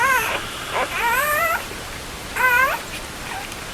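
Newborn puppies crying faintly while nursing: three short, high, wavering squeals, one at the start, one about a second in and one near the three-second mark.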